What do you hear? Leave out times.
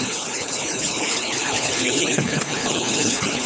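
Industrial cleaning and drying machine for carved acrylic parts running with a steady, loud hiss of rushing air from its drying stage.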